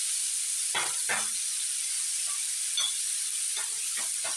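Diced peppers, grated carrot and zucchini sizzling in oil in a frying pan with a steady hiss, while a silicone spatula stirs them. Several short scrapes of the spatula come about a second in and again near the end.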